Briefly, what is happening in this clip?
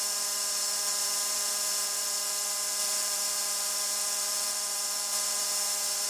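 Gorton 0-16A Super Speed vertical mill spinning a router bit at high speed through claro walnut as it mills a barrel channel. It makes a steady whine of several pitches over the hiss of the cut, with no change in speed.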